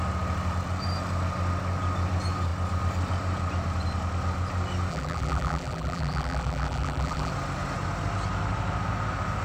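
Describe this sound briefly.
Komatsu D65P crawler bulldozer's diesel engine running steadily as the dozer works the dirt, with a steady high whine over the low engine note.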